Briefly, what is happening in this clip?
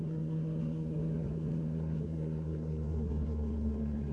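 Triumph Speed Triple 1050's 1050 cc inline three-cylinder engine running under way, heard from the bike itself.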